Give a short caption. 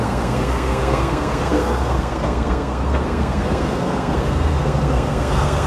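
Hong Kong double-decker electric tram running along the street: a steady low rumble of the tram mixed with road traffic noise.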